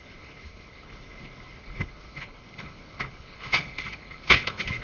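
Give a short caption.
Bobsled ride car rolling along its track with scattered clicks and clacks from the wheels and rails.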